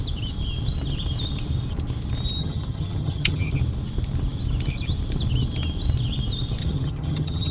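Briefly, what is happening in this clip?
Log campfire crackling and popping over a steady low rush of flames.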